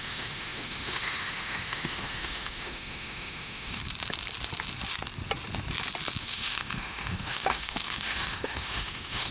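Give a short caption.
A hamburg steak sizzling in an aluminium mess tin over a wood fire, a steady frying hiss with many small pops and crackles throughout.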